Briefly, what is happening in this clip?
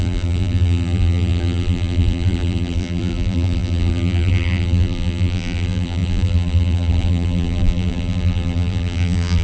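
Scale radio-controlled Volvo excavator model working, its motors running with a steady low rumble and a thin high whine as the arm swings.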